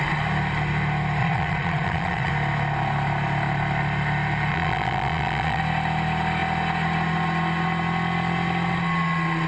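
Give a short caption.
Legends race car's motorcycle engine heard from inside the cockpit, running steadily at speed. Its pitch drops and climbs again a few times.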